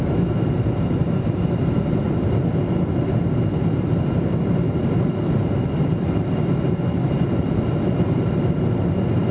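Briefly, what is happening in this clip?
Boeing 777-200 cabin noise heard beside the wing engine on approach: a loud, steady, deep roar of jet engines and rushing air.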